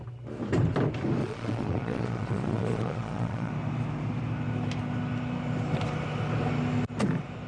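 A clunk about a second in, like a truck cab door unlatching, then the steady drone of an idling truck engine with a low hum, and a sharp knock near the end.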